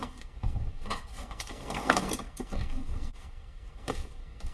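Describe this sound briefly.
Unboxing handling noise: cardboard boxes opened and slid, and parts lifted out and set down on a table, with scattered knocks, taps and scraping.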